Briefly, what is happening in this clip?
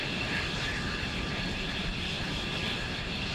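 Fighter jet engine running at taxi power: a steady rush with several high whining tones, from a single-engine F-16 taxiing.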